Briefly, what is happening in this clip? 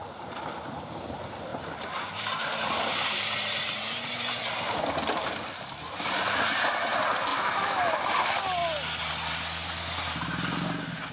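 A siren in fast yelp mode.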